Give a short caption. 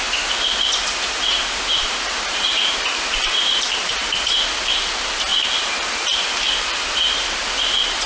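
Outdoor ambience at a summer bird feeder.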